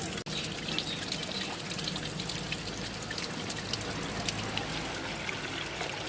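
Water pouring and splashing steadily from a temple fountain's statue spout, with a brief dropout in the sound just under half a second in.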